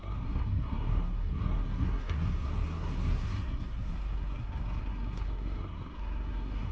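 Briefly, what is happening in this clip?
Truck engine running steadily.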